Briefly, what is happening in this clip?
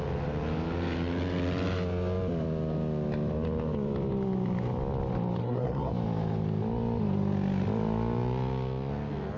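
Ice-racing motorcycle engine revving up and down hard as the bike laps the track.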